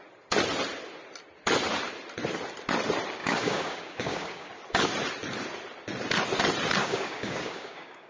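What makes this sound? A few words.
shotgun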